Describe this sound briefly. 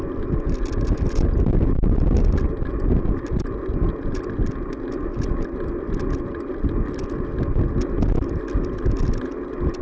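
Riding noise picked up by a camera on a moving bicycle: a steady low rumble of wind and road with frequent small rattles and knocks from the bike.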